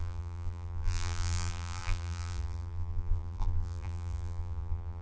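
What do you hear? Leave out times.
Low steady hum of a Mercedes-Benz GLC 220d's four-cylinder diesel idling, heard from inside the cabin.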